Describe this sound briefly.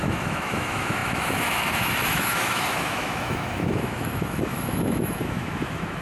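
Boeing 747-400F's four jet engines running as the freighter rolls and turns on the runway.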